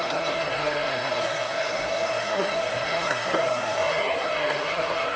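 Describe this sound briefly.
Electric motor of a metal-straightening press running with a steady whine, with a few light metal clinks as an iron strap is set under the ram and pressed cold.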